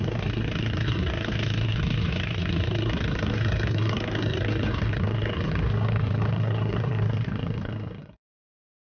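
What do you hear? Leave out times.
Engine of a small outrigger fishing boat running steadily while under way, a loud, even drone.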